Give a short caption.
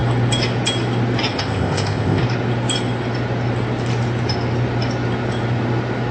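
Scattered light metallic clicks and clinks as a metal grain-mill attachment is handled and fitted onto a KitchenAid stand mixer's attachment hub, over a low steady hum.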